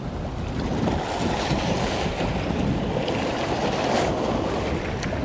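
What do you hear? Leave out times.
Strong wind buffeting the microphone over the wash of sea waves against the rocks: a steady rushing noise that swells and eases.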